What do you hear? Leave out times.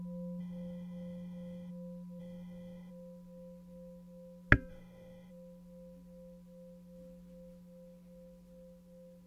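An 18.5 cm seven-metal singing bowl ringing with a low hum and several higher overtones, pulsing slowly as it gradually dies away.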